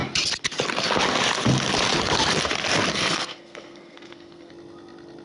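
Packing paper crinkling and cardboard rustling as hands dig through a shipping box, dense and crackly, stopping abruptly a little past halfway. A faint steady hum remains after.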